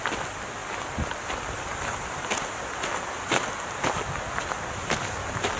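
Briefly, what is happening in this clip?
A hiker's footsteps on a dirt trail at a steady walking pace.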